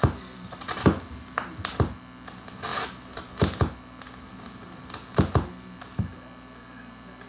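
Irregular clicks and knocks from hands working the tonearm and cueing lever of a Dual 1225 turntable, about a dozen in all. Under them runs a steady low mains hum, which the owner puts down to the turntable's ground wire not being hooked up.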